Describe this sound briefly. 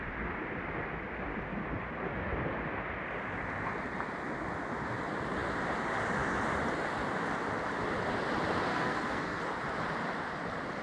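Sea water lapping and sloshing around a kayak, with some wind on the microphone: a steady, muffled rush of water.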